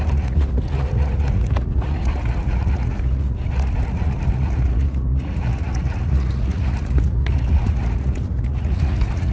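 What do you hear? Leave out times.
Steady low rumble of road traffic on the bridge overhead, mixed with wind buffeting the microphone.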